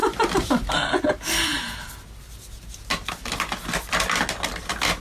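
Colored pencil scratching on paper in quick back-and-forth strokes, a rapid run of scratchy ticks starting about three seconds in. A faint murmur of voice comes at the start.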